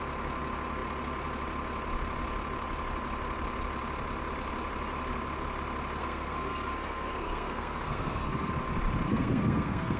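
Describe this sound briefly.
M142 HIMARS launcher truck's diesel engine running steadily.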